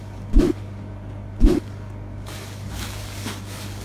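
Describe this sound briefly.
Plastic bubble-wrap packaging rustling and crinkling as it is handled.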